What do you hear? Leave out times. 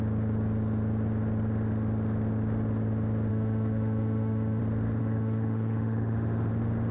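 Nissan Skyline R33 GTS-T's turbocharged straight-six pulling hard on track, very loud at the boot-mounted microphone.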